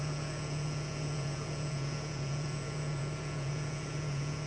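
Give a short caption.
An engine running steadily at constant speed: an even low drone with a few faint steady whines above it.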